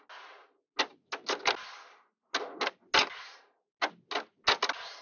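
Magnetic balls clicking as rows of balls snap together into a flat panel: about a dozen sharp, irregularly spaced clicks, several followed by a brief rattle of balls settling against each other.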